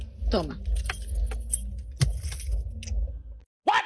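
Car cabin sound of a moving car: a steady low engine and road rumble with scattered clicks and rattles, and a brief voice sound about half a second in. It cuts off suddenly near the end.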